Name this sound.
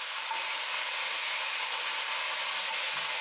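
frying food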